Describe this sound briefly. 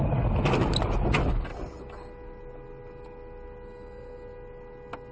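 Dashcam car braking hard on a snowy road: loud tyre and road noise with several sharp knocks.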